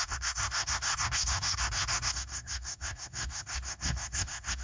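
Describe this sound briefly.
Sandpaper rubbed back and forth over the rusty steel blade of an old pocket knife, a fast, steady scratching to scour off rust and grime.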